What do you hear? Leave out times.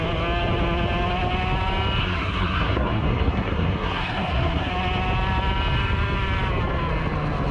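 Single-cylinder racing go-kart engine heard onboard, its pitch climbing as the kart accelerates and falling away when the driver lifts, again and again. The sound changes abruptly a few times where the footage is cut.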